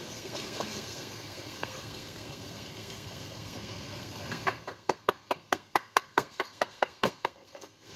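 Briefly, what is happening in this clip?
Steady workshop background noise.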